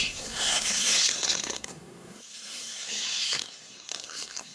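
A die-cast Hot Wheels car rolling fast down a long plastic Hot Wheels track with a rushing rattle, then a few sharp knocks near the end as it strikes a raw chicken egg at the bottom of the track, which does not break.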